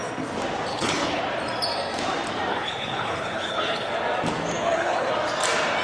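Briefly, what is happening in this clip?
Players shouting and calling across an echoing gym, with dodgeballs bouncing and smacking on the hardwood floor now and then.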